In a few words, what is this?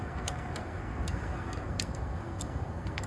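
ratchet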